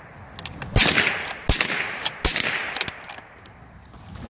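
Henry lever-action .22 LR rifle fired rapidly: three sharp shots about three-quarters of a second apart, with lighter clicks between them. The sound cuts off abruptly near the end.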